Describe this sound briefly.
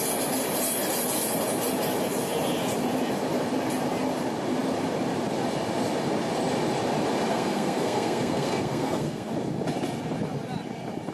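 Deccan Express passenger train running through a tunnel: a loud, steady noise of wheels on rails, made louder by the enclosed space.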